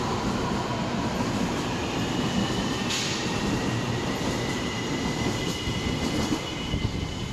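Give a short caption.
CSR Zhuzhou AMY light-rail train running on the Ampang Line with a steady rumble.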